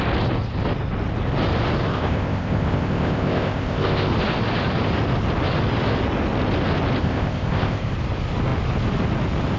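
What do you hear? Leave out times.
Loud, steady wind buffeting the microphone, with a low rumble underneath.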